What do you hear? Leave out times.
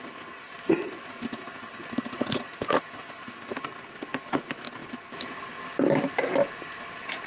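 Lock ring tool and wrench working a bicycle cassette's notched lock ring loose, with scattered clicks and metallic taps of the tool and steel cogs being handled.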